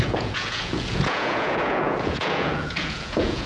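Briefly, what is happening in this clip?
Gunfire in a film shootout: a long run of rapid pistol shots in volleys, broken by a few brief pauses.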